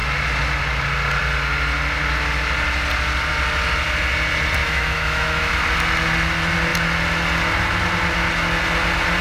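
Race car engine running hard at speed, recorded onboard, with a steady loud note that shifts a little in pitch past the middle.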